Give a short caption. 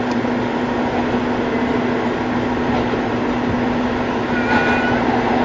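Diesel trains at a single-track passing station: a steady engine hum.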